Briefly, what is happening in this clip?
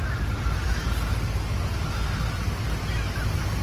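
Outdoor ambience by a still canal: a steady low rumble that wavers in level.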